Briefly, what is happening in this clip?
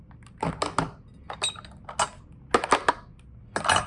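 Miniature plastic suitcase toys handled in a glass bowl.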